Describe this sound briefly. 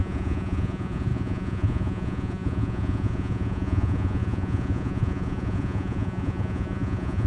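Heavy diesel engine idling steadily at close range.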